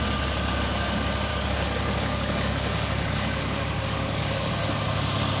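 John Deere 5045 D tractor's three-cylinder diesel engine running steadily as it pulls a rotavator through a flooded paddy field, puddling the mud.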